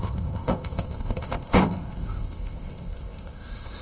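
A Toyota being towed over a rough dirt track: a steady low rumble of road and wind noise with scattered knocks and rattles. The loudest clunk comes a little under two seconds in.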